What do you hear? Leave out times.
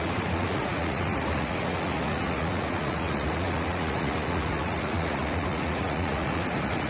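The Beas River in monsoon flood: a fast, muddy torrent rushing past bridge piers in a steady, even roar.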